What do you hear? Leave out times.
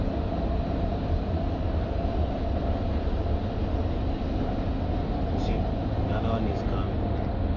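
A Doha Metro train running along its track, heard from inside the front car: a steady low rumble of wheels on rail.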